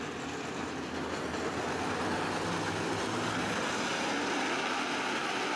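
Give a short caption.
A pack of dirt-track race cars running laps at full throttle: a loud, continuous engine drone.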